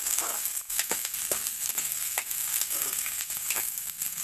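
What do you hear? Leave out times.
Chopped onions and green chillies sizzling in hot oil in a metal kadai, with a steady hiss and crackle, while a spatula stirs and scrapes against the pan.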